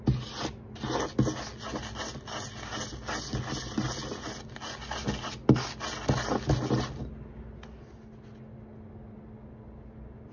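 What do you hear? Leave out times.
A glass muller grinding pigment on a glass plate.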